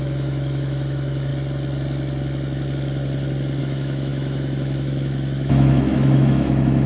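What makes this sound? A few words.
ship engine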